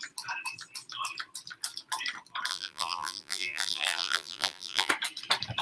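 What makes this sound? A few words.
paper envelope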